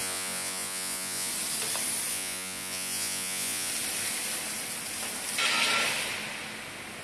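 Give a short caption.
Steel-fabrication workshop noise: the hiss and crackle of MIG welding on steel beams.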